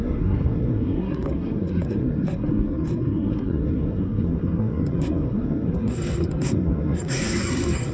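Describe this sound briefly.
Steady wind rumble buffeting the microphone over choppy water, with a few brief higher-pitched squeaks or hisses coming and going.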